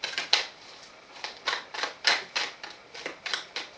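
A deck of tarot cards being shuffled by hand, overhand: quick runs of crisp card slaps and clicks in three bursts with short pauses between.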